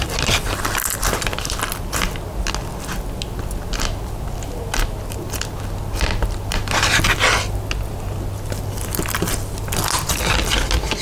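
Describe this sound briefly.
Clear slime packed with small foam beads being stretched, squeezed and kneaded by hand, crackling and crunching as the beads rub and press together.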